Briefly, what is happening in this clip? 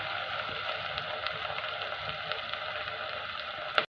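Chopped onions sizzling in butter in an aluminium pressure cooker, stirred with a slotted steel spoon, with faint clicks of the spoon against the pot.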